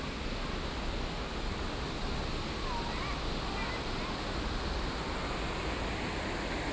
Beitou Library, Taipei City - Soundwalk
walking in the Park, at night, Sony PCM D50 + Soundman OKM II